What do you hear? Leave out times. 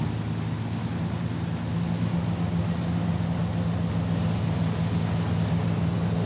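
Fordson Super Dexta tractor's three-cylinder diesel engine running under load as it drives a side-mounted JF MS5 combine harvester through wheat.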